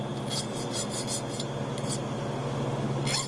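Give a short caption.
Hand file deburring small drilled metal parts: short, quick strokes in runs separated by brief pauses. A steady low machine hum runs underneath.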